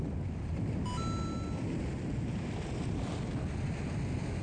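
Wind buffeting the microphone over waves washing against the rocks, a steady low rumbling hiss. About a second in, a short high tone sounds, stepping up in pitch once and lasting under a second.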